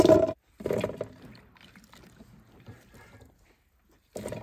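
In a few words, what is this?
water and clatter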